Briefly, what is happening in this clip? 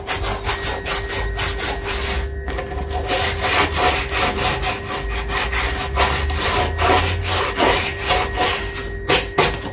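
Hand tool scraping and rubbing the flange face of a rusty cast-iron manifold to clean it, in quick irregular strokes.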